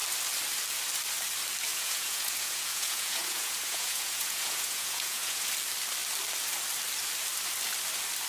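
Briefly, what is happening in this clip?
Steady rain falling on leaves and plants.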